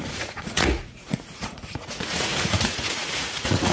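Paper and a cardboard box being handled. A couple of knocks come about a second in, then a steady rustling of packing paper from about halfway through.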